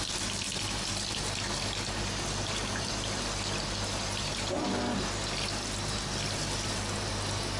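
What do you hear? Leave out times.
Hand-held shower head spraying water onto a dog's coat in a bathtub: a steady rush of water with splashes and drips.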